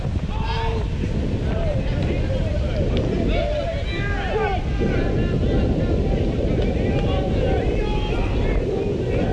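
Wind buffeting the microphone, loud and steady throughout. Over it come short, distant shouted calls of several voices from a football pitch.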